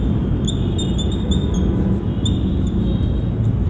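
Writing on a board: short, high squeaks and ticks several times a second over a steady low room hum.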